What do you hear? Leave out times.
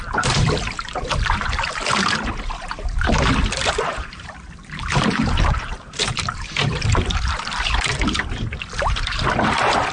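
Water slapping and sloshing against the hull and outriggers of a small outrigger boat in irregular splashes.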